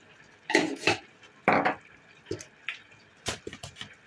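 A series of short knocks and clicks, about ten over four seconds with the loudest two near the first and second seconds: small kitchen containers and utensils being handled while raw chicken pieces are seasoned.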